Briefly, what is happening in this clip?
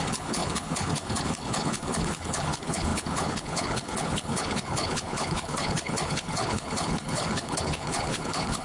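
Richpeace automatic sewing machine running a zigzag stitch: a steady, rapid, even ticking of the needle mechanism under a constant motor hum.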